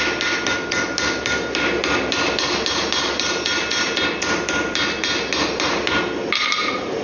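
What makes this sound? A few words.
hammer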